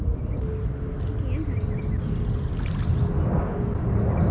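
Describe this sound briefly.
Creek-side outdoor ambience: a steady low rumble with a constant high insect drone, and a few short clicks and rustles from handling a fly rod and line.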